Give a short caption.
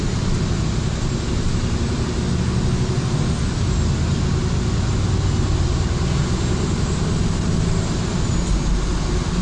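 Interior running noise of a Solaris Urbino 8.9 city bus under way: a steady low engine and drivetrain rumble with road noise.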